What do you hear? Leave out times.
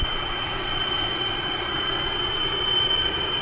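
Handheld leaf blower running at full speed: a steady high whine over a rush of blown air.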